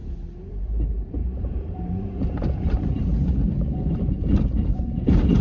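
Plow truck's engine running with a steady low rumble, heard from the cab, with scattered clunks. A louder burst of knocking comes about five seconds in as the angled plow blade pushes into a snowbank.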